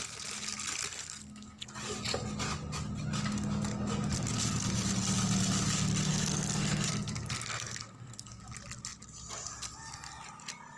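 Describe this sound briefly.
A metal spoon scraping and clicking against a stone grinding slab and a thin plastic bag crinkling as soft bait paste is scooped and packed into the bag, in many short irregular clicks and scrapes.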